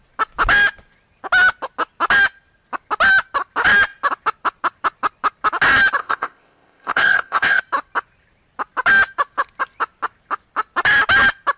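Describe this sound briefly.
Chicken hen calling loudly in quick runs of clucks, one run after another.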